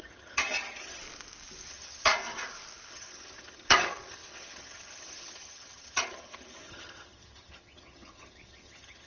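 Potato hash with bacon, mushrooms and spinach sizzling on a Blackstone steel flat-top griddle. Metal spatulas strike and scrape the griddle four times as they flip and mix the hash, the loudest clank about three and a half seconds in.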